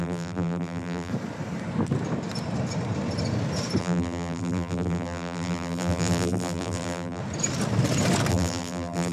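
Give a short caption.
Steady low rumble of a moving truck heard from its open back, with wind rushing over the microphone and a few short louder noises along the way.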